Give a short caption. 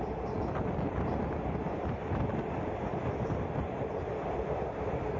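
A moving passenger train running at speed: a steady loud rumble and rattle of the wheels on the rails, heard at a carriage window.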